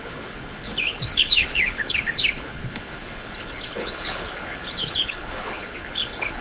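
Small birds chirping and twittering faintly in quick clusters of short, downward-sweeping chirps that come and go in three spells, with a brief hiss near the end.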